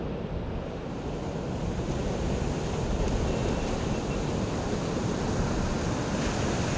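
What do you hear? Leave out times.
Ocean surf breaking and washing up a sandy beach, with wind buffeting the microphone.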